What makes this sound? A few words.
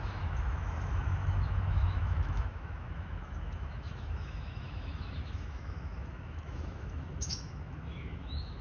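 songbird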